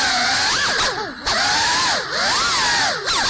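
GEPRC CineLog35 cinewhoop FPV drone's ducted props and brushless motors whining, heard close from the onboard camera. The pitch swoops up and down as the throttle changes, with short throttle cuts and dips in level about one, two and three seconds in.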